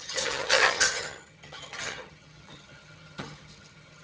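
Dishes and cooking utensils clattering on a kitchen counter, loudest about a second in, followed by a single sharp knock near the end.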